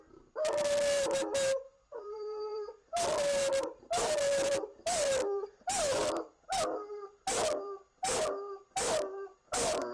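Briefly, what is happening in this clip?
Yellow Labrador puppy howling.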